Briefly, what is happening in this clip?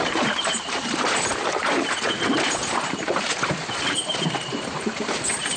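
Elephants moving through forest brush and mud: steady crackling and rustling of trampled branches and leaf litter, with some low animal sounds.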